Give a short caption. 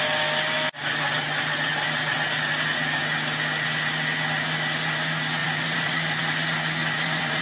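Countertop blender blending whole strawberries with milk. After a couple of clicks.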